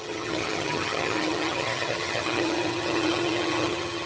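Electric sander running steadily, a constant motor hum with a few even tones.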